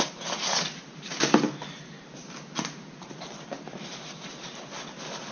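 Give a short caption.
Tissue paper crinkling and rustling in irregular bursts as it is pulled out of a cardboard shoebox, with a few soft knocks from handling the box.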